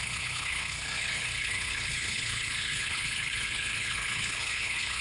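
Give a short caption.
A fire pump's engine running steadily under a loud, constant rushing hiss of water being driven through a piercing nozzle.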